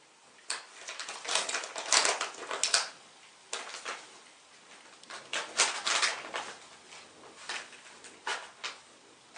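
Empty foil cat-food pouches crinkling and rustling in irregular bursts as cats nose and paw at them, busiest about half a second in and again around the middle, sparser near the end.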